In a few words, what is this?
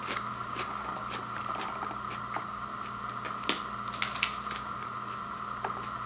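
cardboard box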